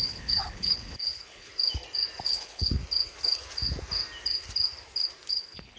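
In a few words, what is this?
cricket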